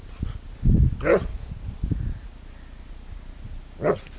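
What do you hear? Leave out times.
Pharaoh Hound barking in play, about five short sharp barks spread out.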